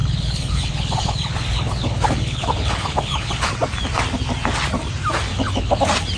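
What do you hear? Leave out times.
A flock of chickens, hens and roosters, clucking and calling.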